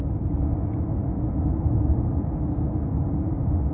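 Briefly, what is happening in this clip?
Steady low rumble of a car's road and engine noise heard inside the cabin, with a few faint ticks.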